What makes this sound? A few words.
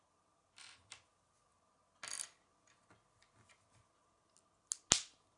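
Lego bricks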